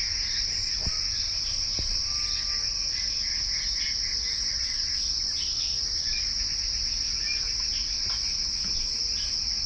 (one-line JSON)
{"title": "景山橋, Zhuolan Township - Birds and Cicadas", "date": "2017-09-19 06:20:00", "description": "Birds and Cicadas, Near the reservoir, A variety of bird sounds, Binaural recordings, Sony PCM D100+ Soundman OKM II", "latitude": "24.34", "longitude": "120.83", "altitude": "311", "timezone": "Asia/Taipei"}